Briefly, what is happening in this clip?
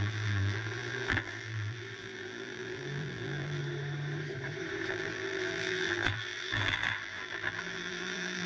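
The engine of a 1600-class banger racing car revving up and down under hard driving, heard from inside its stripped cabin. A few sharp knocks and clatters come along the way.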